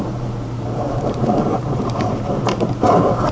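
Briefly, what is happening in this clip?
Clear plastic display case being handled on a wooden table: a couple of sharp clicks early on.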